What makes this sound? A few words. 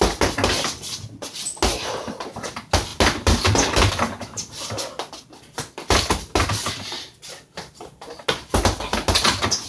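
punching bag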